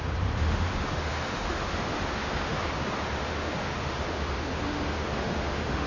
Yongfeng Rd., Tucheng Dist., New Taipei City - the stream
sound of water streams, Beside streams, Traffic Sound
Zoom H4n +Rode NT4